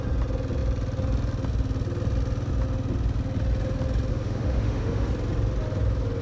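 Motorbike engine running steadily while riding, under a heavy low rumble of wind on the microphone.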